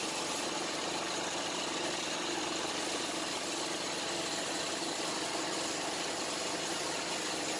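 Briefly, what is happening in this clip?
An air compressor runs steadily alongside the hiss of a gravity-feed spray gun spraying paint onto a motorcycle frame.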